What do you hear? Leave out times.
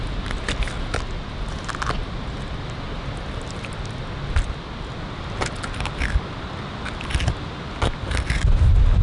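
Knife cutting and scraping at a fish on a wooden stump as its skin is peeled back: scattered small clicks and scrapes.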